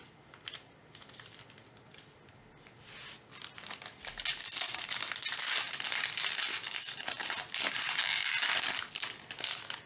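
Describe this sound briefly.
Foil trading-card pack being torn open and crinkled by hand.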